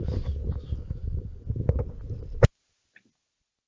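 A microphone being handled up close: rubbing, bumping and knocking on it, ending in a sharp click about two and a half seconds in, after which the sound cuts off to dead silence.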